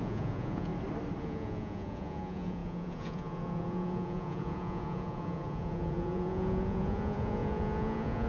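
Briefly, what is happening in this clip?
SEAT León Cupra 280's turbocharged 2.0-litre four-cylinder engine, heard from inside the cabin on a fast track lap.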